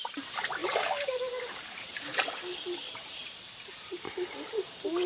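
Water trickling with small scattered splashes as hands grope through a shallow stream pool for fish.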